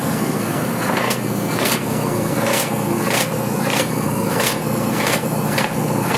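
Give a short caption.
Scania V8 diesel truck engine running through triple straight-pipe side exhausts.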